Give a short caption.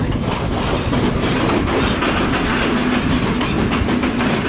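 Passenger train running along the track, heard from an open carriage window: a steady rumble of wheels on rail with repeated clickety-clack over the rail joints and carriage rattle.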